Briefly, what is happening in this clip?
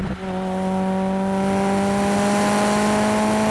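Mitsubishi Colt CZT's 1.5-litre turbocharged four-cylinder heard through its exhaust: cruising steadily.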